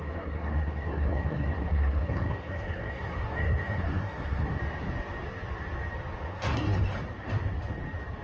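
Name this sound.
garbage truck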